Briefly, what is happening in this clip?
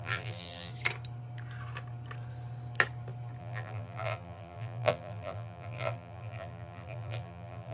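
Scattered sharp plastic clicks and knocks as small toy trash carts are handled and tipped against the rear hopper of a 1:34 scale model rear-loader garbage truck, over a steady low hum.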